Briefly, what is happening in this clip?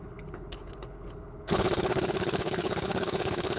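Pneumatic impact wrench running in several long bursts, with short breaks, as it backs off the nuts and bolts on a shock absorber and coil spring assembly.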